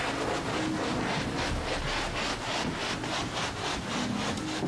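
Two people's socked feet shuffling and scuffing across carpet, a steady rhythmic rubbing of about four strokes a second.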